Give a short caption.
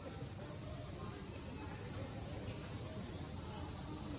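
A continuous, high-pitched buzzing chorus of insects, steady without a break.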